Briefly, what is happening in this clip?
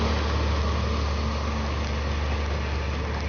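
Steady rain hiss with the low drone of a diesel train engine.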